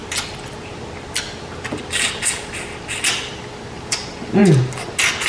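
Close-miked eating sounds: scattered wet mouth smacks and clicks while chewing food picked by hand from a seafood boil. About three-quarters of the way through comes a short falling vocal "mm", the loudest sound.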